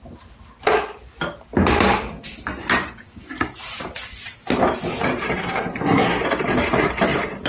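Wooden knocks and clatter as a saw is lifted out of a wooden saw vise and a board is set into the vise, followed by a few seconds of continuous wood-on-wood rubbing and scraping.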